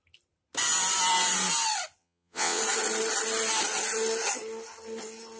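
Electric hand-held immersion (stick) blender whisking cake batter in a steel bowl, run in two bursts: the first starts about half a second in and winds down with a falling pitch, the second starts just under two and a half seconds in and stops abruptly near the end.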